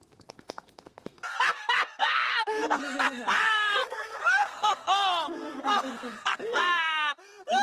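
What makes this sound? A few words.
laughter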